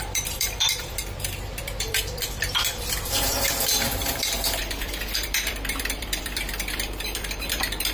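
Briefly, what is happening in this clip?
Two metal forks beating raw eggs in ceramic bowls: a quick, uneven clatter of tines tapping and scraping against the bowls.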